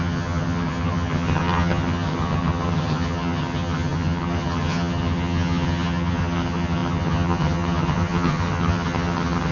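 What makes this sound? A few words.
traffic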